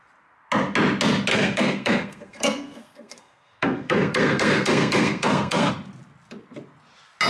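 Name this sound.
hammer and chisel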